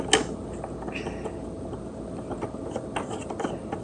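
Light clicks and taps of wooden and plastic craft-kit pieces being handled and fitted together, with one sharper click about a third of a second in.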